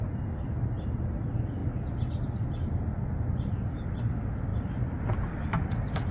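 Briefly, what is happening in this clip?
Steady high-pitched chirring of insects, with a few faint clicks and taps from handling the typewriter's base board.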